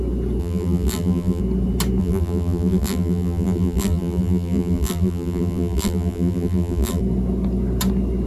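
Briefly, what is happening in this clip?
A 3D-printed plastic 8-day clock ticking steadily.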